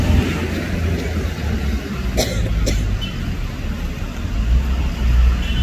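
Outdoor street ambience: a steady low rumble, louder near the start and again near the end, with two sharp clicks about two seconds in.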